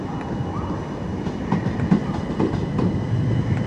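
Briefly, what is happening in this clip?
Electric multiple-unit trains, a Class 319 and a Southern Class 377 Electrostar, running slowly over rail joints and points with repeated wheel clicks over a low rumble.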